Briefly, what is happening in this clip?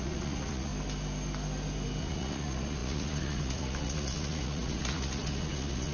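A steady low hum with a faint hiss over it, and a few scattered light clicks.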